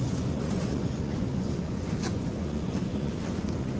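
Steady low rumble of supermarket background noise, with one faint click about two seconds in.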